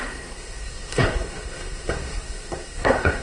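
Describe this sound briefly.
A pry bar working a wooden stair tread loose: about half a dozen irregular wooden knocks and clacks as the bar is set and levered against the tread.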